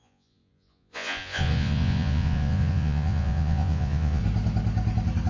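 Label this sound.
motorcycle engine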